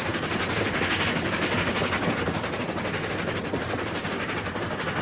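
A train running at speed, close by: a rapid, even beating over a steady rushing noise.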